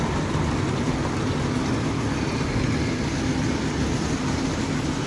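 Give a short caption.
O gauge tinplate model trains running on metal track, giving a steady rumbling noise without a clear beat.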